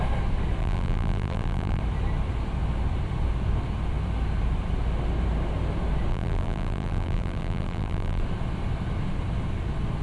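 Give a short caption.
Hankyu 7000 series electric commuter train running along the line, heard from inside the passenger car: a steady low rumble of wheels on rail with a hum, and a few faint clicks.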